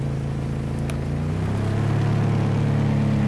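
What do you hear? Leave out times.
Two McLaren supercars' twin-turbo V8 engines running at low revs as the cars roll slowly past one after the other.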